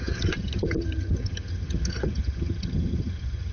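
Water sloshing and knocking around a kayak, heard muffled under a deep low rumble. Scattered knocks run through it, and there is a brief sliding tone about a second in.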